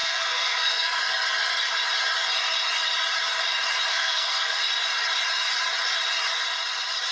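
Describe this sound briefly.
The LNER A3 Pacific steam locomotive Flying Scotsman standing with a steady hiss of escaping steam.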